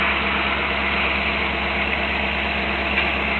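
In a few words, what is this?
diesel locomotive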